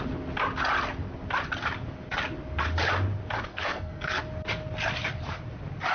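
Hand trowel scraping and smoothing wet cement mortar in quick repeated strokes, about three a second.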